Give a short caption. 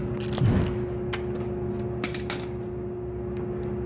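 Hand tools clicking and clinking against metal as a plug is worked out of the S1000RR engine's case to make room for the crankshaft locking tool, with a steady low hum underneath.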